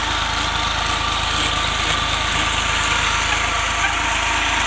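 Tractor engine running steadily at a constant speed under load, belt-driving two borewell pumps through pulleys.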